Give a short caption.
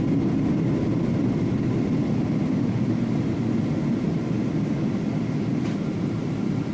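Boeing 777-200 cabin noise during the landing rollout: the low rumble of the engines and wheels on the runway fades steadily as the airliner slows.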